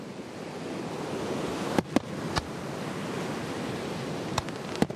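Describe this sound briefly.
Fireworks display: aerial shells bursting in a rapid, irregular string of sharp bangs, often several in quick succession.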